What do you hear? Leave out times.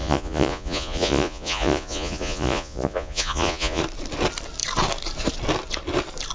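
Close-miked biting and chewing of hard ice chunks dusted with matcha powder: a dense, continuous run of loud, sharp crunches as the ice cracks between the teeth.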